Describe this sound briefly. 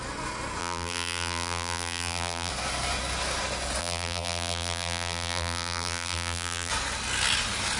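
Vintage Nomura Hy-Que battery-operated monkey toy running: its motor and gear mechanism make a continuous harsh rasping with scattered clicks.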